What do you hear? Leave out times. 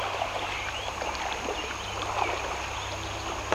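Running water of a shallow, rocky river, with irregular small splashes.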